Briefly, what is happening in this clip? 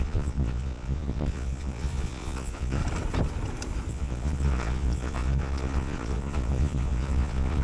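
Mountain bike riding down a dirt singletrack: a steady rumble of tyres and wind with many small knocks and rattles as the bike runs over bumps, roots and leaf litter.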